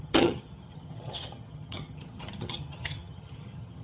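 A sharp click about a third of a second in, then several lighter metallic clicks and rustles as small hand tools are handled and a motorcycle's spoked wheel is turned by hand.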